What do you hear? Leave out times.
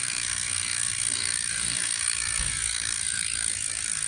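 Freehub of a 2016 Campagnolo Bora Ultra 50 rear wheel ratcheting as the wheel freewheels, its pawl clicks so fast they merge into a loud, steady buzz.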